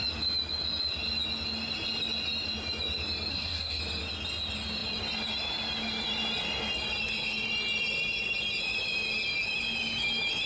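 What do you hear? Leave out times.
Freight train of tank cars rolling past, its wheels giving a steady, wavering high-pitched squeal over the rumble of the cars.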